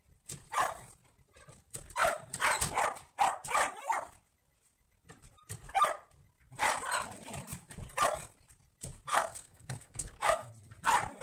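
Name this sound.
dog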